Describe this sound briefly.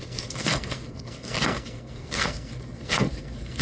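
Chef's knife chopping water spinach on a wooden cutting board.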